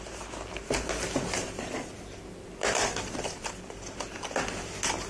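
Small cardboard box being opened by hand: faint rustles and a few sharp clicks of the flaps and packaging, the loudest a snap about three seconds in.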